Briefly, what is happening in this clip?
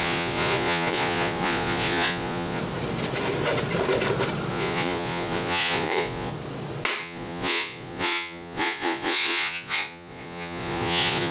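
A piston in a ring compressor being worked into a cylinder of a 5.3L LS engine block, heard as scattered knocks, scrapes and metal-on-metal rubbing.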